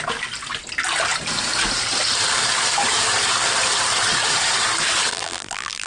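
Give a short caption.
Cold tap water running into a stainless steel bowl while hands swish blanched chamnamul greens through it to rinse them.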